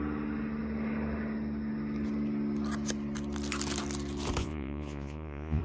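Plastic photo-album sleeves crinkling and rustling as a page is turned, about two and a half to four and a half seconds in, with a small knock near the end, over a steady low hum.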